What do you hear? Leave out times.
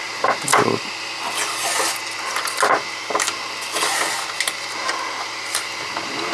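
Sharp plastic cracks and clicks as a stuck 3D-printed part and its support material are pried and worked loose from the printer bed by hand. There are a handful of short snaps.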